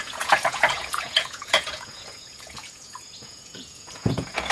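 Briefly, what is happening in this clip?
Dishes being washed by hand in a plastic basin of water: water sloshing and splashing in uneven bursts as bowls and a bundle of chopsticks are scrubbed, with scattered clicks and clacks of chopsticks and bowls knocking together.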